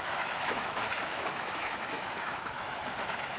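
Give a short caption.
Ford Bronco Everglades off-roaders driving through muddy water, with the engine running under steady splashing and water noise from the tyres.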